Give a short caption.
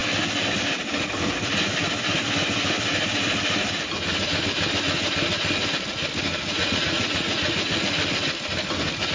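Four-cylinder Gardner stationary engine running steadily.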